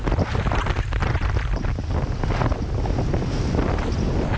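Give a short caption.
Strong wind buffeting the microphone with a deep, gusty rumble, over the rush of water along the hull of a Tornado racing catamaran under sail.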